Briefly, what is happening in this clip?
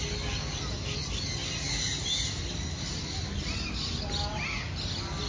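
Many birds in an aviary calling over one another: short chirps and squeals that rise and fall, scattered irregularly over a steady background hiss.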